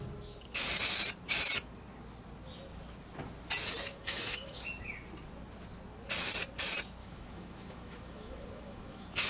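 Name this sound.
spray paint can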